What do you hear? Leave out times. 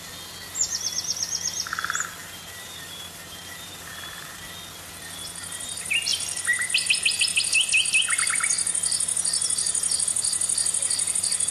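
A chorus of insects trilling steadily on a high note.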